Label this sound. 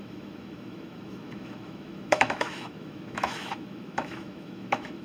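plastic tub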